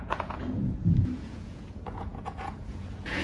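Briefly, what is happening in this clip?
Hands handling small hollow plastic toy food pieces, a carrot and an ear of corn: soft rubs and light taps on plastic.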